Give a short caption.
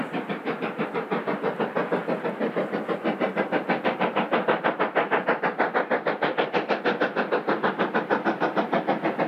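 LNER Class B1 4-6-0 two-cylinder steam locomotive working a train, its exhaust beating in a rapid, even rhythm.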